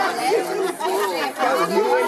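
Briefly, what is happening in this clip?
Overlapping chatter of many people talking at once, a steady babble of voices with no single clear speaker.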